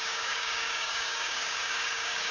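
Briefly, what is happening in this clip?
Two corded electric drills, an iBell 650 W hammer drill and an iBell 400 W drill, running together at full speed as their 6 mm bits bore into a piece of wood. It is a steady, even motor whine over the rough noise of the bits cutting.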